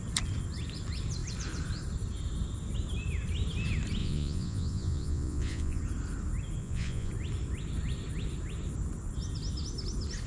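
Outdoor pond-side ambience: small birds chirping in several short runs of quick high notes, over a steady low rumble and a thin steady high insect tone.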